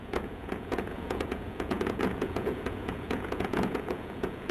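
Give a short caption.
Aerial fireworks shells bursting in a rapid barrage of bangs and crackling.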